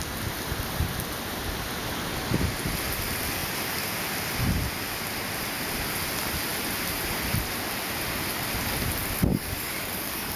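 Heavy hurricane rain pouring down in a dense, steady hiss, with wind gusting through it and a few brief low buffets on the microphone, about 2, 4 and 9 seconds in.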